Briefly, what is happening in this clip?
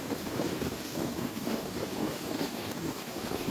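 Speedboat running at speed across open sea: a steady rush of engine and water against the hull and spray, with wind buffeting the microphone.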